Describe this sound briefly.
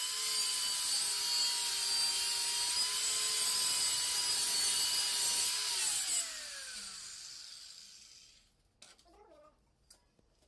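Handheld electric tile cutter (marble cutter) cutting a stone-effect wall tile.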